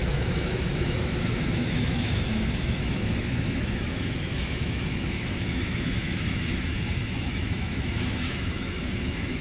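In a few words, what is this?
freight train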